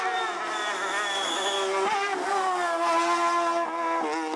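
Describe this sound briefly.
Race car engines at full throttle on a hillclimb.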